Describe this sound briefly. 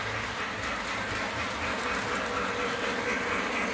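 Model train running on its track: a steady rolling noise of the wheels and motor that runs on without a break.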